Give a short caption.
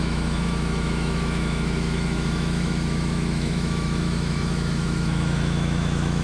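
Wood-Mizer LT15 portable sawmill running steadily, its engine driving the band blade through a pine log.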